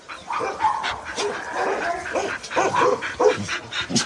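Several dogs giving short, scattered whines and yips, with a couple of sharp clicks.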